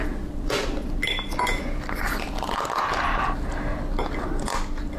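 Raw soy-marinated crab being pried apart by hand: several sharp cracks and clicks of the shell and legs breaking, the loudest near the end.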